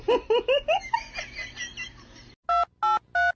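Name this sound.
telephone dialing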